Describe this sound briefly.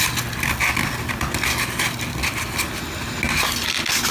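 Card stock box flaps being pinched and folded shut by hand: faint, irregular rustling and scraping of paper with small clicks and taps.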